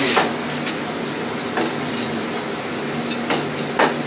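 Aerosol spray-paint cans handled on a table: a few light clicks and clinks, the sharpest about four seconds in, as the spray nozzle on a can is being changed.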